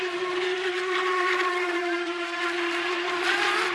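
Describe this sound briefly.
Two radio-controlled model racing boats running at speed.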